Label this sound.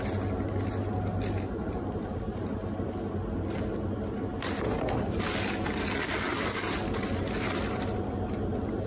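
tissue paper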